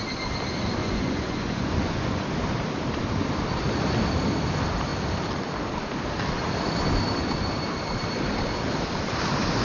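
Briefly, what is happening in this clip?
Sea waves washing onto the shore.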